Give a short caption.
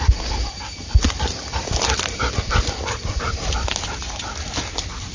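Golden retriever panting in quick repeated breaths.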